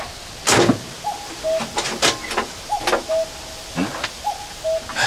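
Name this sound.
car door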